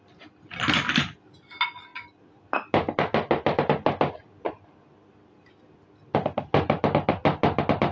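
Miniature clay toy pots and cups handled on a tabletop: a short scrape about half a second in, a brief ringing clink, then two runs of rapid light taps, about ten a second, each lasting around two seconds.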